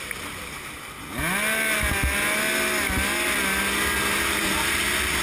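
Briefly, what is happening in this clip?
Yamaha Nytro RTX snowmobile's four-stroke triple engine racing under hard throttle, heard from the rider's seat over wind and track noise.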